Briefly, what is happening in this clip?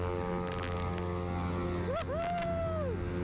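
Honda Vario scooter's single-cylinder engine held at full throttle at high speed, a loud, steady drone that barely changes pitch, with wind rush on the microphone.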